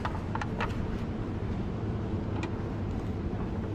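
Supermarket aisle ambience: a steady low hum beside the refrigerated dairy cases, with a few light clicks and knocks as a plastic yogurt tub is handled.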